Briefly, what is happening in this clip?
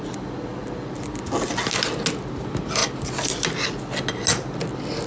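Printed circuit-board panels handled and set down on a cutting mat.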